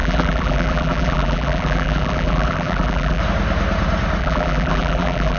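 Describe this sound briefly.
Harley-Davidson bagger's V-twin engine idling steadily, its firing pulses running on without change.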